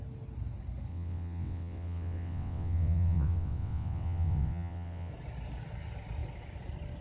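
Low, steady rumble of car engines in slow queued traffic. It swells from about three to five seconds in as a car moves close by, then settles back.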